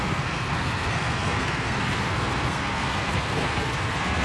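Steady hiss of rain with a low rumble underneath, even throughout and with no distinct events.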